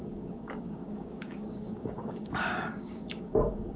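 A person sipping an iced drink from a glass mug: faint small clicks, a breathy exhale a little past the middle, then a single thump about three and a half seconds in as the mug is set down.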